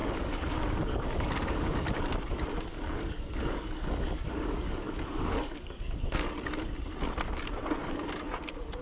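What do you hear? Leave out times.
Mountain bike descending a dirt singletrack, heard from a handlebar-mounted camera. Wind buffets the microphone over a steady tyre rumble and hum. Frequent short rattles and clacks come from the bike going over bumps.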